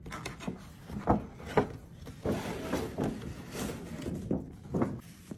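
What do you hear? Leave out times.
Luxury-goods packaging being unwrapped by hand: tissue and wrapping paper crinkling and tearing, with sharp clicks and taps of boxes and bags being handled.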